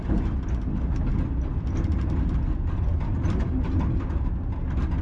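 Vintage two-axle museum tram (Blauwe wagen) running along the track, heard from the driver's cab: a steady low rumble of wheels and motors with frequent clicks and rattles.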